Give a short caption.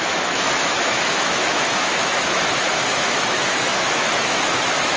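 Waterfall cascading over rocks and fallen logs: a steady, loud rush of falling water.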